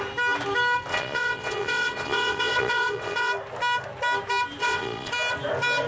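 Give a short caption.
Car horns honking in many short, rhythmic toots, repeated through the whole stretch, over the noise of a crowd on foot.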